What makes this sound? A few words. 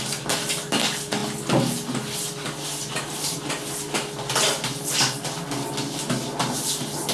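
knocking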